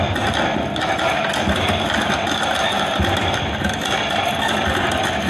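Prepared acoustic guitar strung with wires and played through effects pedals into a guitar amplifier: a thick, steady wash of amplified noise shot through with many crackles and clicks as the wires are handled.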